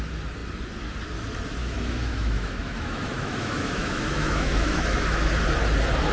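Road traffic on a town street: a low rumble and tyre-and-engine noise that swells over the second half, as a vehicle draws near.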